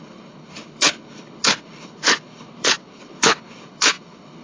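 A deck of tarot cards being shuffled by hand: six short, crisp slaps of cards in a steady rhythm, about one every 0.6 seconds, with fainter rustles between.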